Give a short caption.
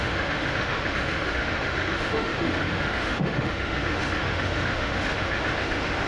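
An engine running steadily at idle, a continuous even hum.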